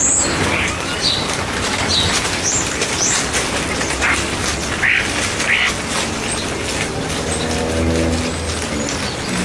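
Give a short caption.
A flock of European starlings feeding on the ground: wing flutters and many short, high whistles and chirps.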